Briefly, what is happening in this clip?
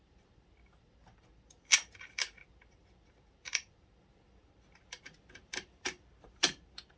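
Scattered light clicks and taps of fingers and small metal parts against a pit bike's open aluminium engine casing as the old gasket is picked off.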